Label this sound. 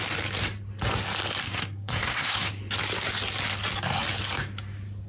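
aluminium foil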